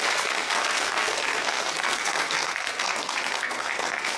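Studio audience applauding, a dense, steady patter of many hands clapping together.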